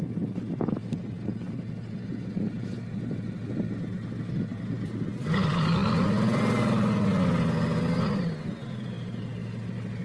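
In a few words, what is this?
car engine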